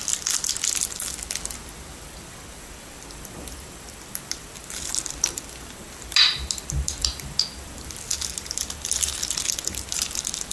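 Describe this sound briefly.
Glitter slime being squeezed from a plastic piping bag onto clear slime: faint, scattered sticky crackles.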